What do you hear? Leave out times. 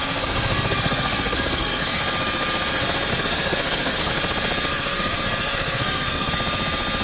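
Ultrasport 496 ultralight helicopter running on the ground with its main rotor turning, a steady engine-and-rotor drone with a whine whose pitch creeps slowly upward as it runs.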